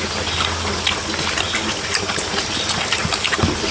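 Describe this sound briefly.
Scattered small clicks and taps over a steady faint outdoor background.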